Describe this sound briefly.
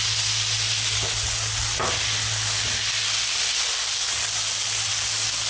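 Ground-beef slugburger patties sizzling on a hot Blackstone flat-top griddle as they are pressed flat with a metal spatula: a steady frying hiss with a low hum underneath.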